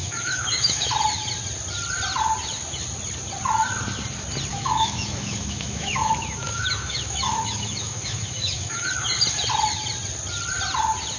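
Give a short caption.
Birds calling.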